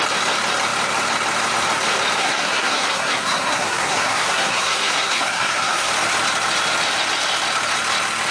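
Cummins 12-valve diesel drivetrain running with the NV4500 five-speed transmission and driveshaft turning, heard from underneath at the transmission: a steady running noise. The owner puts this noise and vibration down to the transmission, showing up in third and fourth gear at low rpm.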